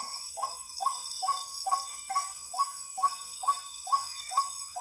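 Night animal calling: a short note near 1 kHz repeated about twice a second, evenly spaced, over a steady high insect hiss.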